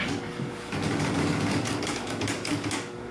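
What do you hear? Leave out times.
Two manual typewriters typed on at once.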